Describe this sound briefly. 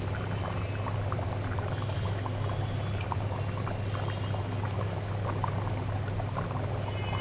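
Thick curry broth of beef trotters bubbling at a rolling boil in an aluminium pot, a dense steady crackle of bursting bubbles over a constant low hum.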